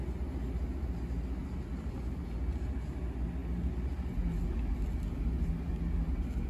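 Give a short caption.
Steady low background rumble.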